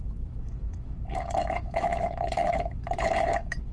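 Drink sucked up through a straw from a glass jar: three slurping pulls in a row, starting about a second in.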